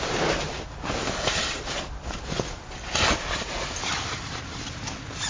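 Fabric rustling and swishing as a thick quilted mattress is folded and pushed into its canvas storage bag, in several uneven swishes with the loudest near the end.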